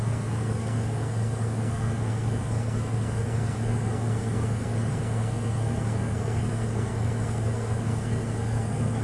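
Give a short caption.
Miyako MAW-12QS 12 kg washing machine spinning a load of clothes: the motor and drum give a steady low hum with a spinning rush above it, unchanging throughout.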